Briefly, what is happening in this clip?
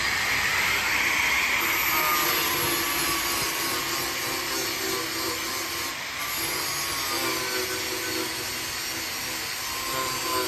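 Small angle grinder with a flap disc running steadily against a sheet-steel oil pan, its motor whine under a gritty grinding hiss as it evens out the weld bead of a gas-welded patch.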